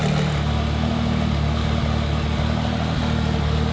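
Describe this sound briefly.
BMW M4 GT3 racing car's twin-turbo straight-six idling steadily while warming up.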